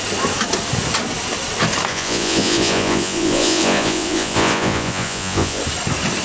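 Steady hiss of a packing floor with scattered knocks and clatter as strapped cardboard cartons are handled. A steady hum sounds for about two seconds around the middle.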